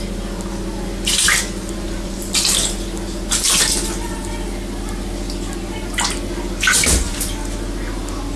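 A cat's paws splashing in shallow bathtub water: about four short splashes, the last and loudest near the end, over a steady low hum.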